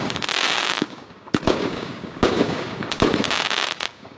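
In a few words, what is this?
firework battery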